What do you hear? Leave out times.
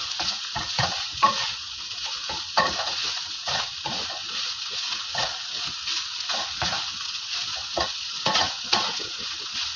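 Fried rice with diced ham and carrot sizzling in a nonstick frying pan while a wooden spatula stirs and tosses it, with frequent short scraping knocks of the spatula against the pan.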